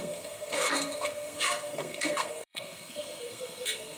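Slotted spatula scraping and stirring sliced onions frying in oil in a metal pot, in several irregular rasping strokes: onions being sautéed towards golden. About two-thirds of the way in, the sound drops out for a moment and comes back with a sharp click.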